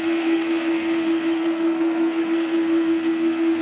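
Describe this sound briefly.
Boeing 787 jet engines running at taxi power as the airliner rolls past: one steady tone over an even rushing noise.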